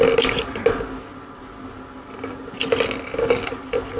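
Empty plastic tub handled by a toddler on a concrete floor: a few light knocks and scrapes as it is tipped and set down.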